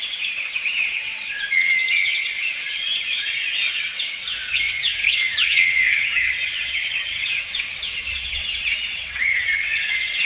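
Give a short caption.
Many small birds chirping and singing together in a dense, steady chorus of high chirps.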